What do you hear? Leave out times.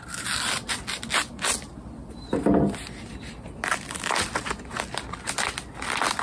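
Husk sheaths being torn and stripped off fresh bamboo shoots by hand.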